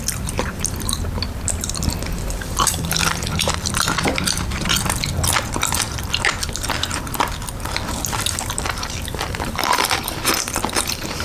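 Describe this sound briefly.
Crunchy, wet chewing and biting of raw seafood sashimi (gizzard shad, spoon worm and abalone).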